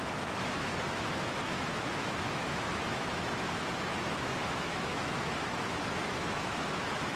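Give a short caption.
Water pouring through a river dam, a loud, steady, unbroken rush.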